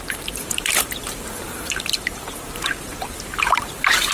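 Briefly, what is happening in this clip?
Hands splashing and scooping in shallow muddy water.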